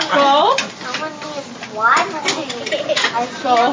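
A dog's paws and claws knocking and clicking on the rungs of a stepladder as it climbs, a handful of separate sharp knocks. People's voices come at the start and near the end.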